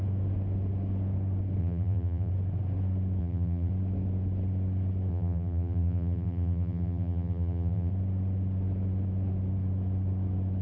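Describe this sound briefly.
Honda Fit's naturally aspirated K24 four-cylinder engine cruising at steady highway speed: a loud, steady low drone of engine and exhaust whose pitch barely changes, over road noise.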